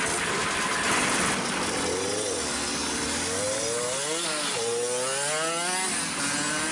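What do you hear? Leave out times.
Small single-cylinder two-stroke Babetta moped engines pulling away.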